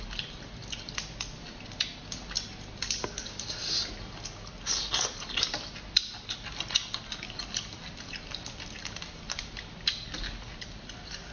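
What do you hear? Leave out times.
Cooked crayfish shells cracking and crackling as they are peeled apart by hand, in many quick irregular snaps, mixed with wet chewing and mouth sounds.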